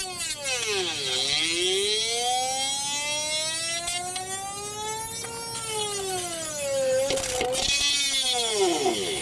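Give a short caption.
Rodin coil sphere-spinner pulse motor whining as the metal ball spins in its copper ring: a high whine whose pitch climbs and falls again several times as the ball speeds up and slows, with a steady hiss over it.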